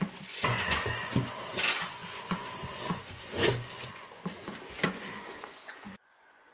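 Small clicks, taps and rubbing scrapes of a gloved hand handling a chrome toilet supply stop valve and its metal riser while checking the joints for leaks, over a faint steady hiss. The sounds stop abruptly about five and a half seconds in.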